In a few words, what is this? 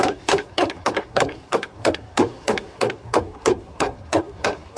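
boat hull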